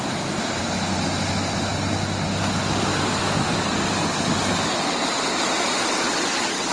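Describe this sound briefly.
A Pace bus driving through deep floodwater.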